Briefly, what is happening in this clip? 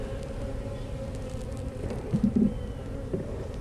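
Honey bees buzzing in a steady hum over an opened wooden hive.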